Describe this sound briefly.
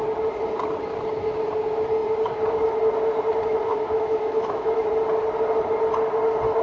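A 2018 RadMini fat-tyre e-bike's geared hub motor whining at one steady pitch while it pulls the bike along at cruising speed.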